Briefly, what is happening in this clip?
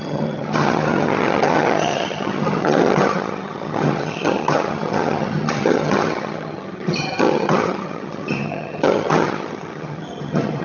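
Squash ball struck by a racket and smacking off the front wall in quick repeated hits, with short squeaks of court shoes on the hardwood floor in between.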